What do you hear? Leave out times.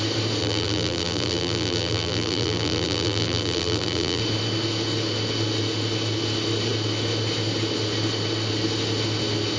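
Ransome 800-ton turning roll's AC variable-speed drive running at constant speed: a steady electric hum with a thin high whine over it.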